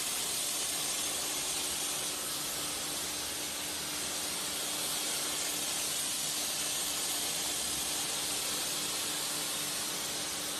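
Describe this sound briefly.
CNC hot spinning machine running.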